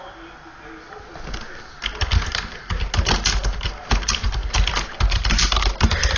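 Typing on a computer keyboard: a rapid, uneven run of key clicks, many with a dull thud under them, starting about a second in.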